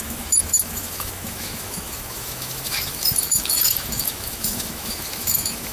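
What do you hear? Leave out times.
A Greater Swiss Mountain Dog and a Bernese Mountain Dog puppy playing tug of war with a rope toy: scuffling on dry grass, with scattered sharp clicks and metallic jingling and faint dog sounds.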